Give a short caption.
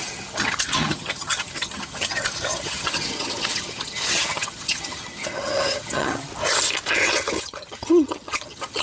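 Chewing and biting of steamed pork momo dumplings dipped in tomato achar, a run of irregular short wet mouth noises and bites.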